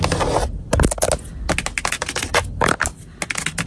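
Long acrylic fingernails scratching briskly across a car's grained door-panel trim for the first half second or so, then tapping it in a run of sharp, irregular clicks.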